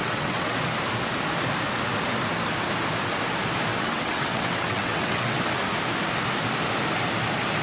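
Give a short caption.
Loud waterfall on a rocky canyon creek: a steady, even rush of falling white water.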